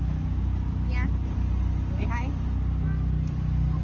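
A steady low mechanical hum of a motor running, with two short snatches of voices over it, about a second in and again just after two seconds.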